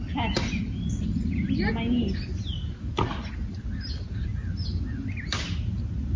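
Three short, sharp clicks spread over several seconds against a quiet outdoor background, with faint high chirps between them.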